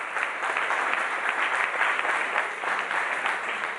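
Audience applauding, many hands clapping at once, dying away at the very end.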